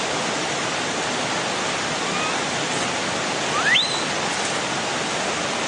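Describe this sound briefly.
Steady rushing of flowing water, with a few brief, high chirps that rise quickly in pitch.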